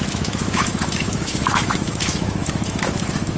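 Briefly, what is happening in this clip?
Bare feet walking over wet mud and dry stubble, with scattered squelches, clicks and crackles, over a steady low hum.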